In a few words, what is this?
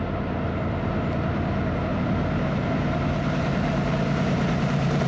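diesel locomotive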